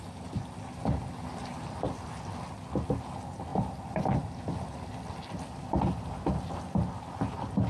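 Wooden spatula stirring raw keema with onions and spices in a non-stick frying pan: irregular scraping and knocking strokes against the pan, the loudest about four seconds in.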